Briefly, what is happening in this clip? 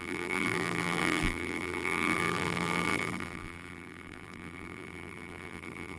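Yamaha Blaster's 200cc two-stroke single-cylinder engine revving up and down again and again under throttle while the ATV spins donuts in snow.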